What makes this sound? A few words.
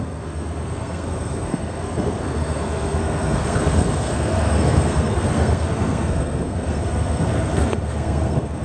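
freight train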